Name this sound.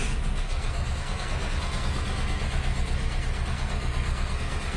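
van engine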